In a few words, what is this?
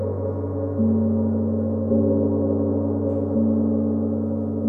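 gong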